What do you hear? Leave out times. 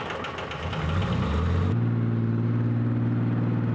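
Explosion-proof tugger's Chrysler-Nissan diesel engine revving.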